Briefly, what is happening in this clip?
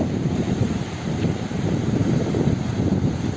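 Sea surf breaking and washing on the shore: a steady, heavy rushing.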